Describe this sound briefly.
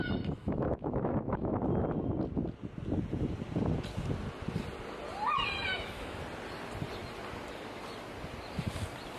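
A young child's short, high-pitched squeals.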